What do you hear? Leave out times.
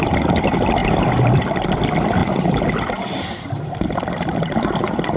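A scuba diver breathing underwater through a regulator.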